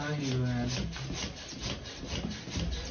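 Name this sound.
balloon pump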